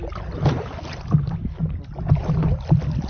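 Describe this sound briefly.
Water sloshing and splashing against a paddle board in shallow water, in irregular surges.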